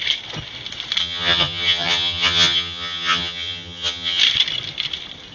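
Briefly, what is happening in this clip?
Dry cane stalks rustling and snapping as someone pushes through a dense reed bed: irregular sharp cracks over a continuous rustle, with some light clinking.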